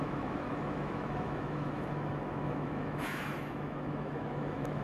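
Electric passenger train approaching a station platform: a steady rumble and low hum, with a short hiss of air about three seconds in.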